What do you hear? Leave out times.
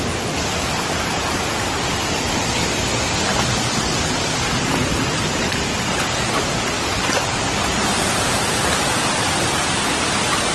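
Fast hill stream rushing over rocks, a steady, even rush of water.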